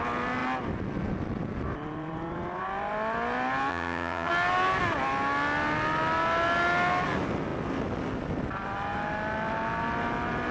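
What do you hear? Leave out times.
Yamaha FZR1000 inline-four engine running with no exhaust, accelerating hard through the gears.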